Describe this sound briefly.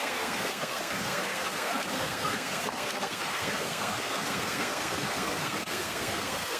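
Small jungle waterfall pouring into a rocky stream pool, making a steady rush of water.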